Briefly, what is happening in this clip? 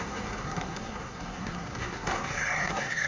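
Car interior road and engine noise recorded by a dashcam while driving, a steady hum.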